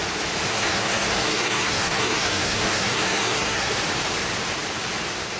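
Small waterfall splashing steadily over rocks into a garden pond. It swells up at the start and tapers off near the end.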